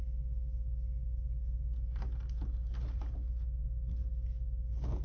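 Clear plastic packaging clicking and crinkling as it is handled, in a cluster of sharp clicks about two seconds in and again near the end, over a steady low hum with a faint constant tone.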